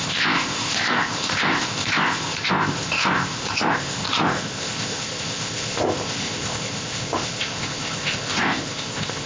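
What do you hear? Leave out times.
Chef's knife chopping through celery stalks onto a cutting board.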